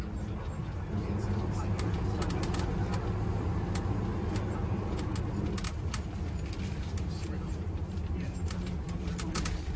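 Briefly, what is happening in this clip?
Bristol LS coach's diesel engine heard from inside the saloon.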